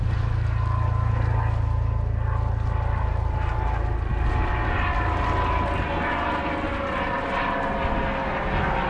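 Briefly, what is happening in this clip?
A low-flying Coast Guard aircraft passing overhead.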